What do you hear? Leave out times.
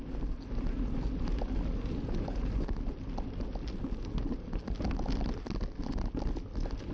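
A mountain bike ridden over a dirt trail strewn with dry leaves and heard up close from the bike: a steady rumble of tyres and rushing air, broken by frequent rattling knocks over bumps.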